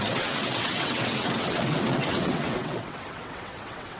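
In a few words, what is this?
wind and rain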